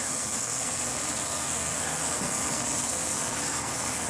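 Southwestern speckled rattlesnake rattling its tail: a steady, high, hissing buzz.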